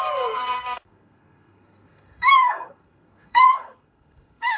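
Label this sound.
puppy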